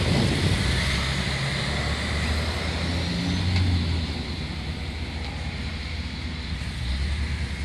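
Ford E-350 ambulance with its 7.3 L gasoline V8 driving slowly past close by, its engine hum swelling about three and a half seconds in. A Detroit Diesel Series 60 fire engine pulls away ahead of it at the start.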